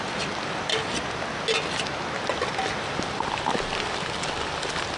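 A metal spoon clicking and scraping against a camp cooking pot as stew is spooned into a plastic bowl: about half a dozen soft, separate taps spread over a few seconds, some with a short metallic ring.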